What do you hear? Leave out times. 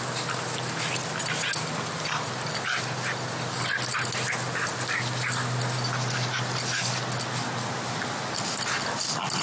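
A grown dog and a 14-week-old puppy play-fighting.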